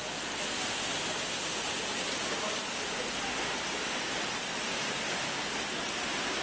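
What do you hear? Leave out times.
Heavy rain falling steadily on a tent roof, an even hiss without a break.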